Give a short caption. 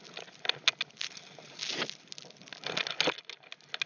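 Snowboard riding through powder snow: irregular swooshes of the board turning and sliding, mixed with crinkling and rubbing of the rider's backpack and clothing right against the backpack-mounted camera.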